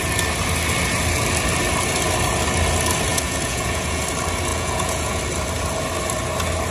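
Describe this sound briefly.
FCS16 Rip-R-Stripper walk-behind floor scraper running steadily as its blade peels a layer of floor covering off concrete and curls it up: a constant machine hum with scraping hiss.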